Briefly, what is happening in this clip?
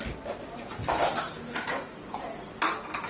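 Kitchen bowls and pots clinking and knocking together as they are handled: a series of sharp clinks.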